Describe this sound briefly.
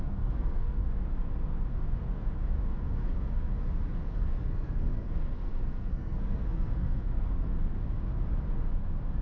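Inside the cabin of a BMW E46 320d cruising at a steady speed: its 2.0-litre four-cylinder turbodiesel running with a steady low drone under constant tyre and road noise.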